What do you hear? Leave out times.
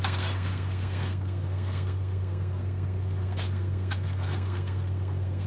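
Soft rubbing and scraping with scattered light clicks over a steady low hum: yaki-manjū buns, skewers and utensils being handled.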